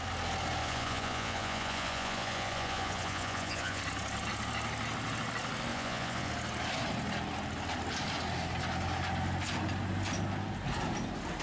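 Tractor engine running steadily at idle, with a few short clicks over it in the second half.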